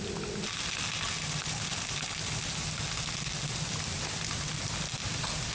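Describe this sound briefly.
Crackling and sizzling of desert playa soil melting into glass under a sunbeam focused by a large lens, with many small sharp clicks. It is heard as a film soundtrack played over loudspeakers in a hall.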